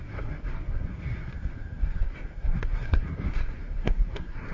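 A vehicle engine running steadily as a low rumble, with four sharp clicks or knocks over it in the second half.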